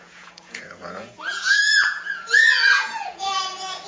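A young child shrieking: two short, very high-pitched squeals beginning about one and a half seconds in, followed by more child vocalising in a lower voice.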